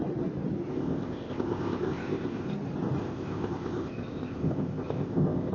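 Road traffic and wind rushing over the microphone while riding along a busy city road among motorcycles, a steady mix of engine and road noise. A brief steady tone sounds right at the end.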